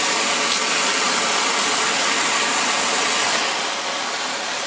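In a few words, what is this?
blowtorch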